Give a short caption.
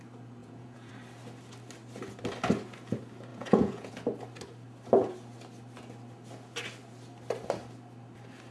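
Kittens batting and scrabbling at a cardboard soda carton, the box knocking and scraping on a wooden floor: scattered knocks and scuffs.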